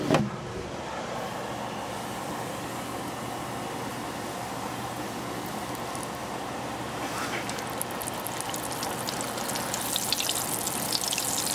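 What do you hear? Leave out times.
A battered Twinkie sizzling and crackling as it deep-fries in a pot of hot oil.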